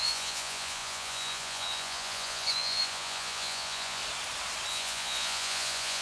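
Outdoor nature ambience: a steady, even hiss, with short bird chirps now and then.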